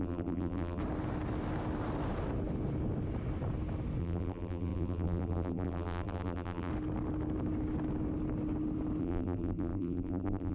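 A Boston Whaler's engine running steadily as the boat moves at a constant speed, a continuous hum with one steady tone, under the rush of wind on the microphone.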